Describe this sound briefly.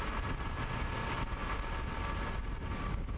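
A truck's Cummins ISC inline-six diesel engine running steadily, driving the hydraulics of the Prentice 90ET grapple boom as it is swung and extended.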